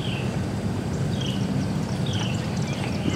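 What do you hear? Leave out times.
Horse's hoofbeats on a sand arena, soft and muffled at walk and trot.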